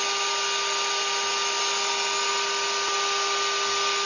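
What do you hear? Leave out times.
High-speed spindle of a DIY fixed-gantry CNC router running with a steady whine as a 3/8-inch carbide end mill takes light clean-up passes along a metal block.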